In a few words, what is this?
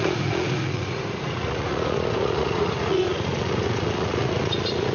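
motorcycle engine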